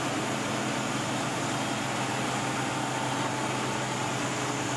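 Van de Graaff generator's small electric motor running steadily, spinning the belt and rollers: a constant hum with an even whir over it.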